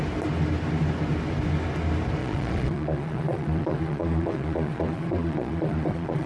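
Steel tweezers tapping lightly against a handheld device's hard case, about a dozen even taps at roughly three a second after two single clicks, over the steady hum of grow-tent fans.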